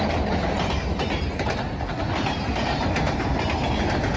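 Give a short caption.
Canadian Pacific mixed freight train of covered hopper cars rolling past close by, its wheels clicking rhythmically over the rail joints.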